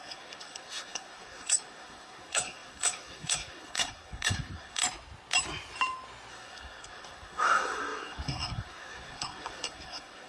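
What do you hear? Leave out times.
Hand hammer striking a steel chisel driven into rock.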